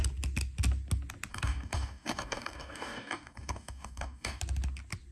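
Irregular small plastic clicks and scrapes as the bottom cap of an Oral-B iO electric toothbrush handle is pressed into the ridges of its charger base and twisted. The cap is stuck and not turning.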